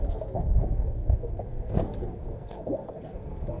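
Wind buffeting the microphone over small waves slapping against a boat's hull, a steady low rumble with a few light clicks scattered through it.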